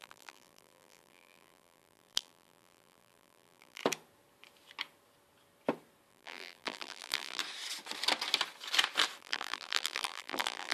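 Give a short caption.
Packaging being handled and crinkled.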